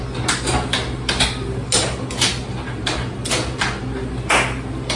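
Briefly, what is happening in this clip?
Kitchen clatter: a string of sharp clicks and knocks from utensils and dishes handled on a countertop.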